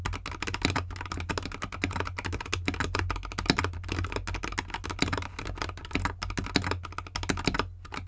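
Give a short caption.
Continuous fast typing on a 64% mechanical keyboard with stock, factory-lubed Gateron Cap Gold linear switches, XDA keycaps and a foam-dampened anodized aluminium case: a dense stream of keystrokes with brief pauses.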